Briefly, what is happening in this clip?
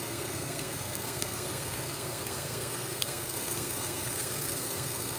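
Diced onions sizzling steadily in oil in a frying pan, with a wooden spatula stirring and scraping them.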